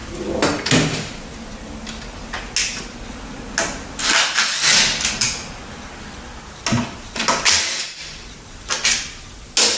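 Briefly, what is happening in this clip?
Irregular clicks, knocks and short scrapes as the last T40 bolts come out and the oil pan of a ZF6HP26 automatic transmission is worked loose.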